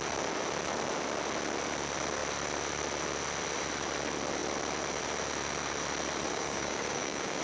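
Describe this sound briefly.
Electric T-Rex 500 RC helicopter heard from its onboard camera in flight: a steady whirring of the rotor and motor with a high, constant whine.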